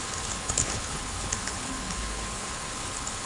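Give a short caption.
Keystrokes on a computer keyboard in two short bursts of typing.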